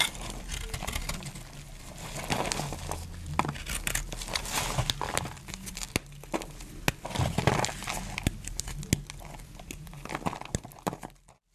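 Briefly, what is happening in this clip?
Dry bar soap being cut into thin plates with a snap-off utility knife blade: a dense run of crisp crackling, crunching cuts as the brittle soap splits and the chips break away.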